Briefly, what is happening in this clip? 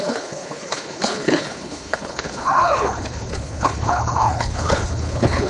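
Skateboards rolling on a concrete skatepark, with sharp clacks of boards and wheels hitting the concrete scattered throughout. People talk in the background.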